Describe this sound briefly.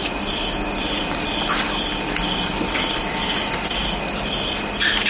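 Crickets chirping faintly and steadily, a pulsed trill repeating at an even pace.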